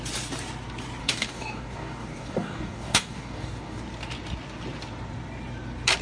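Black plastic shopping basket clacking a few times as it is picked up and carried, with a double knock near the end the loudest, over a steady low hum of the store.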